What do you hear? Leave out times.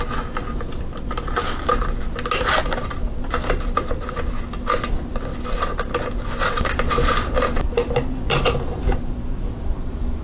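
Irregular light metallic clinks and scraping from a wrench and a Noveske flush QD sling cup as the cup is threaded into a spiked nut held inside a hollow fixed AR-15 buttstock.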